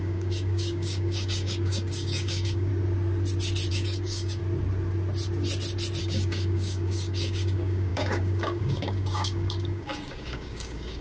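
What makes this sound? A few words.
rubbing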